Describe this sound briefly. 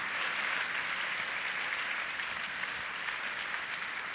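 Audience applauding.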